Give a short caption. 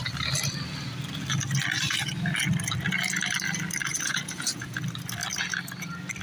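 Plastic wheels of a toy tractor and trolley rolling and scraping over rough concrete, making irregular gritty clicks and scrapes.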